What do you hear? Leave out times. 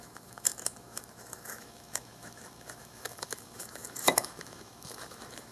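A small spatula working under a tiny pancake in a miniature metal frying pan and flipping it, with scattered faint scrapes, crackles and light clicks.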